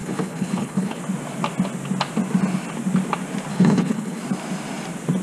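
Light, scattered clicks and taps as a hand handles loose wires under the car, with one louder knock about four seconds in, over a faint steady low hum.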